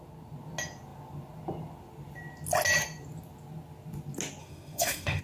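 Tablespoons of vinegar being poured into a glass jar: a few faint, short splashes and light taps of the spoon, the loudest about two and a half seconds in.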